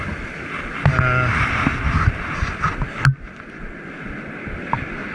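Ocean surf washing and fizzing over the sand, with wind on the microphone and a few knocks from handling the fish and line. The loudest knock comes about two and a half seconds in, and after it the hiss drops off sharply.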